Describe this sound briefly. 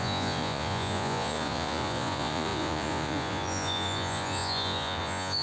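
Songbirds singing over a steady outdoor hiss.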